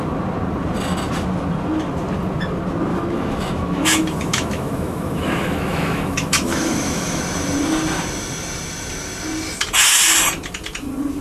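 Cab of an EP1 electric locomotive under way: a steady running rumble with short recurring tones and a couple of sharp clicks. A brief hiss about nine and a half seconds in.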